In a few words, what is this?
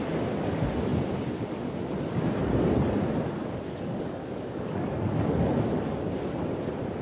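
waves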